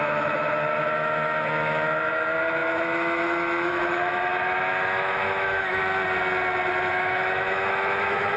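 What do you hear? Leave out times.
A 2006 Yamaha R6's inline-four engine revving hard at track speed, heard on board over a steady rush of wind.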